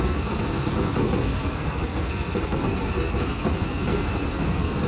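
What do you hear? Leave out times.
Seibu 6000 series electric train running steadily at speed, heard from inside the driver's cab: a continuous low rumble of wheels on rail with a faint steady whine above it.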